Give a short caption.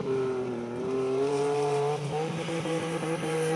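Mitsubishi Pajero's 3.0 V6 engine working hard under load on a steep hill climb.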